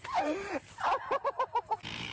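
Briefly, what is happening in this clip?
A loud human vocal outburst, ending in a quick run of short cries.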